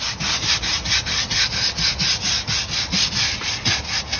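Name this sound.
water spray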